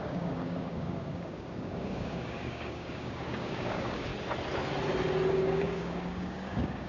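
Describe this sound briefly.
Pickup truck with a front snow plow driving through a snowy lot.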